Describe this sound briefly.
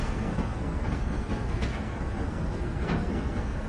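Grove TM1500 truck crane's diesel engine running steadily with a low rumble, with a few faint clicks scattered through it.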